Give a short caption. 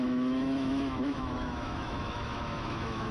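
Dirt bike engine running at riding speed.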